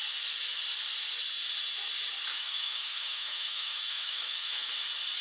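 Wollmer D707 Sapphire cordless stick vacuum running steadily through its pet-grooming brush attachment as the brush is drawn through a dog's coat: an even, airy high-pitched whir with a thin whine over it.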